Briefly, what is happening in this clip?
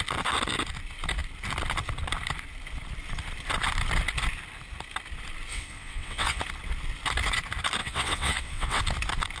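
Mountain bike rattling and clattering down a rough, stony trail: an unbroken run of irregular knocks from the tyres and frame striking rocks and bumps.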